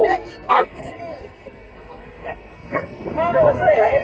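Parson Russell terrier yapping at the start line, short high yelps bending down in pitch, with a sharp bark about a second in and a quick run of yelps near the end.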